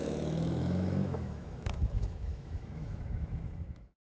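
Air-cooled flat-four engine of a 1966 Volkswagen Beetle with a 1800 cc engine, running as the car drives, a steady hum that drops away after about a second and a half. A sharp click comes about two seconds in, then an uneven rumble until the sound cuts off abruptly.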